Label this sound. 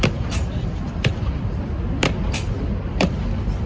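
marching footsteps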